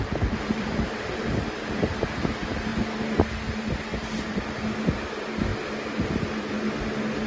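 Lasko 3733 box fan running on its medium speed: a steady rush of air with a low motor hum. Its airflow buffets the microphone in irregular low gusts.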